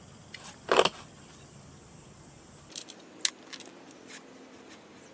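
Small metal engine parts clicking and clinking as a disassembled Honda GX35 engine is handled by hand: one sharp click about a second in, then a few lighter ticks.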